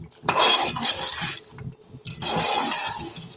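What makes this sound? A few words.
stirring spoon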